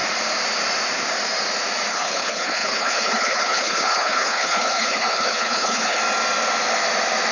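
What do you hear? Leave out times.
Caterpillar 924H wheel loader's diesel engine running under load as it pushes a heap of soil with its bucket: a steady drone that grows slightly louder as the machine comes closer.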